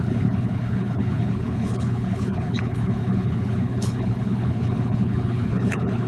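A steady low hum like a running engine or motor, with a few faint small clicks over it.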